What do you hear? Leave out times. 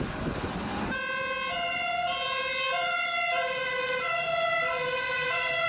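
German fire engine's two-tone siren sounding from a Scania turntable-ladder truck on a call, alternating steadily between a higher and a lower note.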